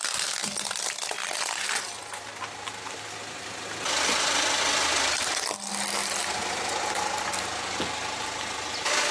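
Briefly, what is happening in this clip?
A car tyre rolls onto small plastic toy vehicles and crushes them: several bursts of plastic cracking and crunching, with a car engine idling between them.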